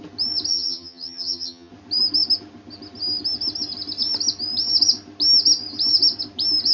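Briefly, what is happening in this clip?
Baby chicks peeping: short, high, downward-sliding peeps repeated over and over.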